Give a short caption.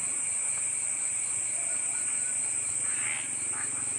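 Steady high-pitched background hiss with a faint, fast rhythmic pulsing under it, like insects chirring, and a few faint ticks.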